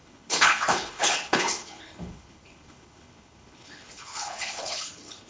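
Bathwater in a tub splashing: a quick run of four or five loud splashes about half a second in, then a softer patch of trickling, sloshing water around four and a half seconds in.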